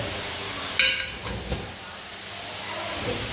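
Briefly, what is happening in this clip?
Metal spoon stirring a pot of rice and peas in a large aluminium cooking pot, scraping through the rice.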